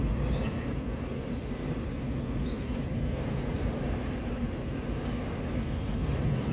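Autorack freight cars rolling past at steady speed: a continuous low rumble of steel wheels on the rails.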